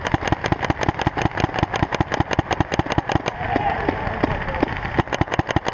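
Paintball marker firing rapid strings of shots, about ten a second, with a pause of about a second and a half around three and a half seconds in before firing resumes.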